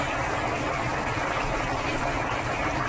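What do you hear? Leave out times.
Pot of balbacua broth boiling hard on the stove: a steady bubbling with many small pops.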